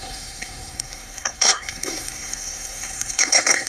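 Diced onion and sliced peppers sizzling faintly in hot olive oil in a steel paella pan, with one sharp clink about one and a half seconds in and a few quick knocks near the end.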